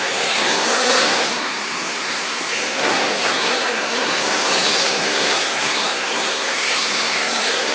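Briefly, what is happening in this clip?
Steady din of 1/10-scale electric 4WD short-course RC trucks running on an indoor dirt track, with people talking in the background.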